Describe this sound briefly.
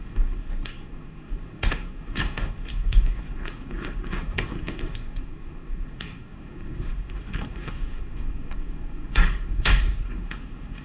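Plastic case and parts of a Logitech MX Mechanical Mini keyboard being pried apart and handled: irregular clicks, snaps and knocks of plastic, with a small screwdriver working on the inside.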